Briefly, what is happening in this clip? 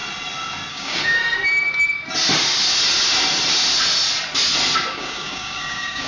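Pneumatic cup filling and sealing machine running in cycles.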